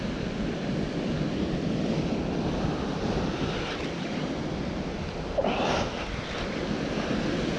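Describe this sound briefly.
Ocean swell surging and breaking into white water against the rocks of a sea cliff, with wind buffeting the microphone: a steady surf noise.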